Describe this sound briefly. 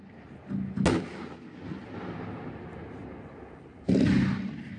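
A Winda "Shoot the Moon" 500-gram fireworks cake firing aerial shells.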